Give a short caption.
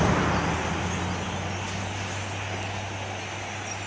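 A vehicle passing.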